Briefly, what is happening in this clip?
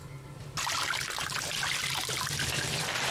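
Scored fillet lowered into a wok of hot oil.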